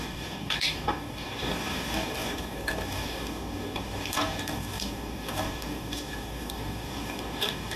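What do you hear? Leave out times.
Slime being pressed, folded and stretched by hand: quiet sticky squelching broken by a few sharp wet pops.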